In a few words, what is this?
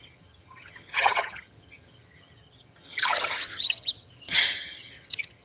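water splashing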